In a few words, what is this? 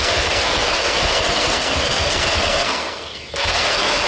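wire brush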